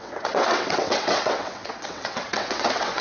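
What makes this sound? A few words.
footsteps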